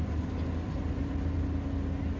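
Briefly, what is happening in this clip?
Open motorboat's engine running steadily: a low, even hum.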